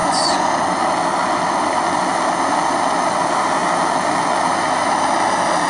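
Steady hiss of a butane jet torch's blue flame playing on a 28-gauge kanthal microcoil held in tweezers.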